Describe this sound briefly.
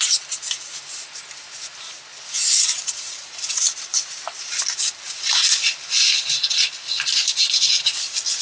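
Colored copy paper being folded and creased by hand.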